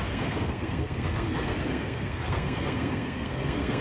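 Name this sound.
freight train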